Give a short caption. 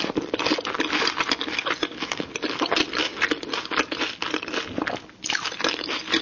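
Close-up eating sounds: crunching bites and chewing of a sandwich, with its paper wrapper crinkling.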